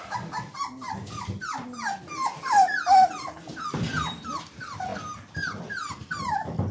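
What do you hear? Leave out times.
A litter of four-week-old puppies whining and yipping together.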